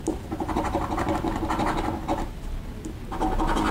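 A coin scratching the scratch-off coating from a paper lottery scratch card, in two runs of rapid strokes with a short pause between them.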